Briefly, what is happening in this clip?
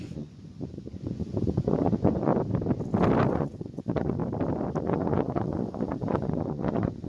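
Wind buffeting a phone's microphone.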